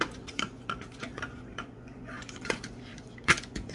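Hard plastic toy parts clicking and tapping as the snap-on camera and telescope accessories are pulled off a Robocar Poli Helly transforming robot toy: a run of small irregular clicks, the sharpest about three and a half seconds in.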